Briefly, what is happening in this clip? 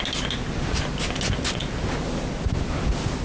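Small hair shine spray bottle being sprayed over the hair in short goes: quiet clusters of small crisp clicks with faint brief hissing, along with light rustling of hair.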